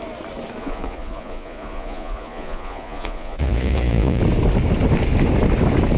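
Wind buffeting the microphone of a handlebar-mounted camera on a moving mountain bike, with trail rumble under it. About three and a half seconds in, the wind noise jumps suddenly to a much louder low rumble and stays there.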